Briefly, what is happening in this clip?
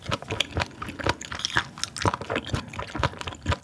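Close-miked chewing of raw spoon worm (gaebul): a dense run of crunchy, wet clicks and crackles from the firm flesh being bitten and chewed.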